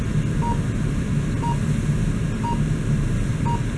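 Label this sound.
patient monitor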